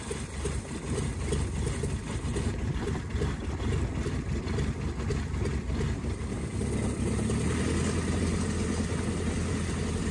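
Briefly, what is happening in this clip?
The four-cylinder de Havilland Gipsy Major engine of a DH.82A Tiger Moth biplane running at low power, heard from the open cockpit.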